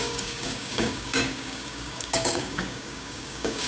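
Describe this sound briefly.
Sliced red onions frying in hot oil in a stainless steel pot, sizzling steadily, with a plastic slotted spatula scraping and knocking against the pot as they are stirred.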